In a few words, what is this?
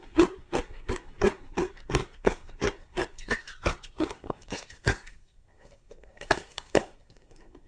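ice chewing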